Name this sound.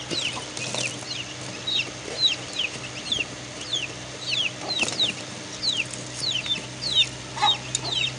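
chick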